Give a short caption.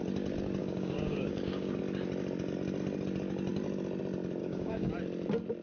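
Two-stroke chainsaw running at a steady idle.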